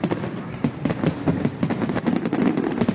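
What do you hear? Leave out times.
Aerial fireworks display: dense, continuous crackling and popping of bursting shells, many reports overlapping.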